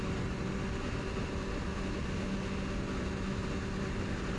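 Kawasaki ZX-6R 636's inline-four engine running at steady revs while cruising, with wind rushing over the helmet microphone.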